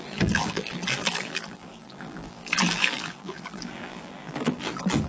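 Scattered light knocks and rustles of handling in a small fishing boat, with water lapping quietly against the hull.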